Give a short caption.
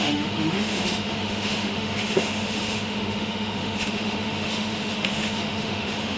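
Silicone spatula stirring and scraping dry flour mixed with sugar, baking powder and salt in a plastic bowl, a soft continuous rustle broken by a few sharp clicks. A steady hum runs underneath.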